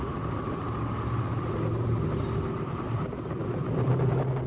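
Motorcycle engine running steadily while riding on the road, with wind and road noise.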